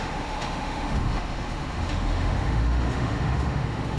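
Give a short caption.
Train at a stop.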